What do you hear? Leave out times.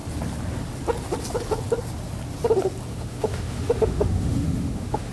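Backyard chickens clucking in short, separate notes while pecking treats from a hand.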